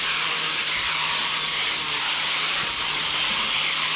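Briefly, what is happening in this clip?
Electric angle grinder with a sanding disc running under load, the abrasive rubbing steadily across a fir board over the motor's whine.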